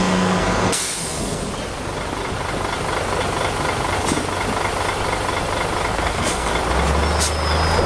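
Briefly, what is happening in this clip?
Heavy diesel dump truck engine running at a steady speed while the hydraulic hoist lifts the loaded bed to tip dirt.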